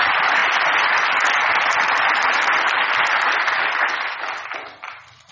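Audience applauding, the clapping dying away about four and a half seconds in.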